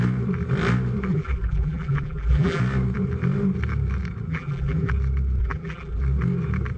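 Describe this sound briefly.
Racing UTV engine heard from inside the cab, revving up and dropping off again and again as the throttle is worked, with a few sharp knocks from the chassis.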